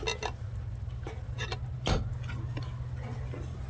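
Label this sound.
hammer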